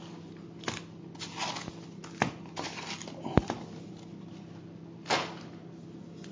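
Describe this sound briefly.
Wrapped baseball card packs crinkling and rustling as they are pulled from a card box and stacked on a table, with a few sharp clicks as packs are set down.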